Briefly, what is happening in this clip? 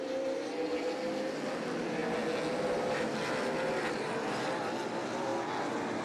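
Super late model stock cars racing around a short oval, their V8 engines climbing in pitch as they accelerate off the turns.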